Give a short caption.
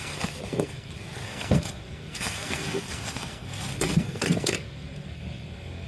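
Cardboard carton being cut and pried open by hand and its flaps pulled apart: a string of sharp knocks and scrapes of cardboard.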